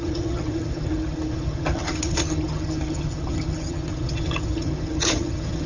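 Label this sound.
handling noise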